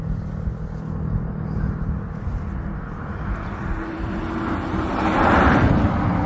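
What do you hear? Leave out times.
STL-10 outdoor warning siren sounding during its test run.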